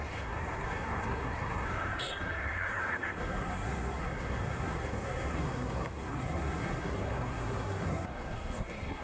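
Road traffic rumbling past, with vehicle engines and tyres, and a vehicle horn sounding once for about a second and a half, about one and a half seconds in.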